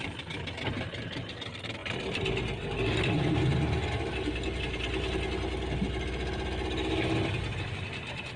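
Suzuki outboard motor running, growing louder about two and a half seconds in, holding steady, then quietening near the end.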